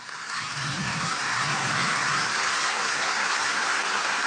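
A large audience applauding, swelling over about the first second and then holding steady.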